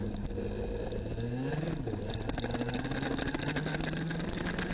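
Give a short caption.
IAME X30 Junior 125cc two-stroke kart engine at racing speed.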